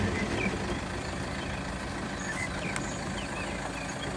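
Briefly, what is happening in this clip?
Vehicle engine running at low revs while crawling.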